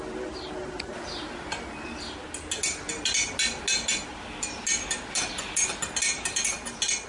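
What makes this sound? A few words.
spoon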